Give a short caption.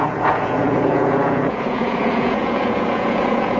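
Propeller aircraft engines droning steadily, their pitch rising and falling as the planes dive and climb.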